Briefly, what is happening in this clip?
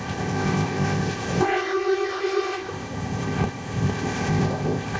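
Diesel train's horn sounding two steady single-note blasts.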